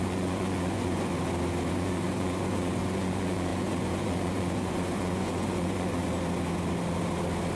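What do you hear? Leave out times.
Cessna 150's Continental O-200 four-cylinder engine and propeller droning steadily in flight, heard from inside the cabin.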